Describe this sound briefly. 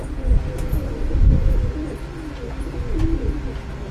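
Domestic pigeons cooing in a coop, low wavering coos that swell and fade several times, with scattered sharp clicks.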